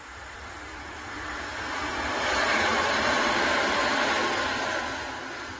Soundscapes > Urban
A Tram driving by at high speed in Hervanta/Hallila, Tampere. Some car traffic or wind may be heard in the background. The sound was recorded using a Samsung Galaxy A25 phone